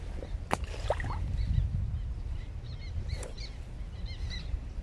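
A young bream, tossed back by hand, lands in the lake with one short splash about a second in. Faint bird chirps follow.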